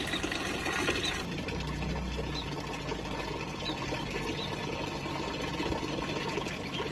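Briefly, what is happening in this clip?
Water from a small pond fountain splashing and trickling steadily, with a faint steady hum underneath.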